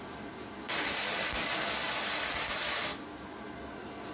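Self-shielded flux-core wire welding arc from a Redbo MIG-120 welder, burning for about two seconds as a short tack weld. It starts about a second in and cuts off abruptly.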